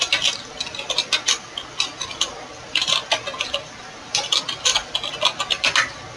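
Computer keyboard being typed on: irregular runs of short key clicks with brief pauses between them.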